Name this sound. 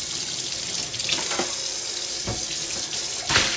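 water tap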